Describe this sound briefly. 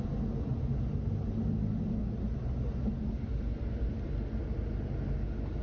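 Scania K440 coach's 13-litre inline-six diesel running.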